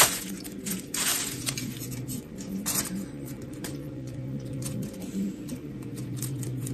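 Plastic packaging crinkling and crackling in short bursts as items are handled, over a low steady hum.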